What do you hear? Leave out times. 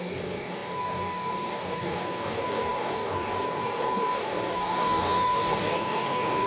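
Upright vacuum cleaner running on carpet: a steady motor whine over a rushing hiss of suction.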